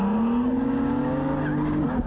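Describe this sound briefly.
Nissan 370Z drift car's engine revving hard, its pitch swinging up and down as the driver works the throttle, with the tyres squealing and skidding through two long slides, heard from inside the cabin.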